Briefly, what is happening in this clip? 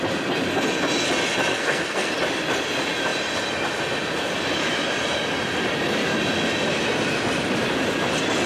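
Freight cars of a long, heavy manifest train (tank cars, covered hoppers and boxcars) rolling past close by. The wheels keep up a steady rumble with a running clickety-clack.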